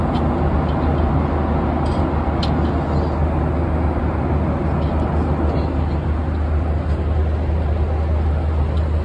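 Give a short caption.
Steady cabin roar of a Boeing 737-800 airliner in cruise, engine and airflow noise with a strong low drone.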